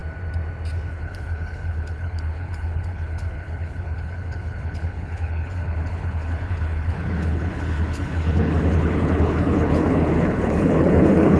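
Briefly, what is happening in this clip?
A pair of New York, Susquehanna & Western diesel locomotives with a covered hopper between them approaching at low speed, their engines droning low and growing steadily louder.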